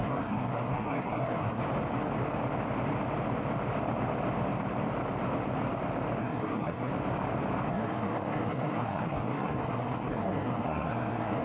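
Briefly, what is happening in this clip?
Il-14's right-hand Shvetsov ASh-82T fourteen-cylinder radial engine running steadily on a ground run-up, propeller turning, as a check after its oil cooler was replaced.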